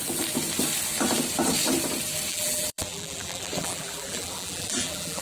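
A perforated steel ladle stirring and scraping a dry-fried chicken and onion filling around a metal pan, in irregular strokes over a light sizzle, with one sharp metal clink near the end.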